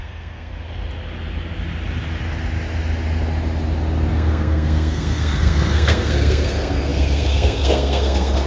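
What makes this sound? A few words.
train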